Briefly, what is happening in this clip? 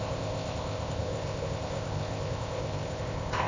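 Small gasoline engine of a Wolfe Ridge log splitter running steadily at speed, driving the hydraulic pump.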